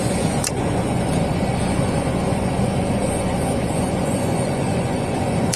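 A car driving, heard from inside the cabin: steady engine and road rumble. There is a sharp click a little under a second in and another near the end.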